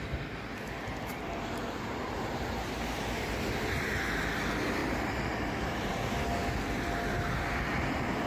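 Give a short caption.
Road traffic: a steady rushing vehicle noise that slowly grows louder.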